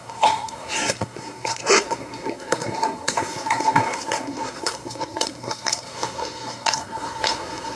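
A man biting into and chewing a tortilla wrap filled with steak, kimchi, mashed potato and vegetables: a string of short crunches and mouth clicks, several a second. Near the end a denser rustling noise comes in.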